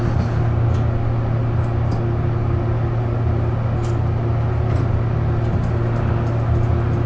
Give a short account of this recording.
Recording of a trip on the Montgomery elevator in Wescoe Hall at the University of Kansas. Montgomery Elevator Company was a vertical transportation company that also built the elevator tramway in the St. Louis Gateway Arch.